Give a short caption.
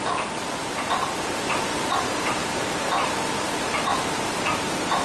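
Mechanical clock ticking faintly and steadily.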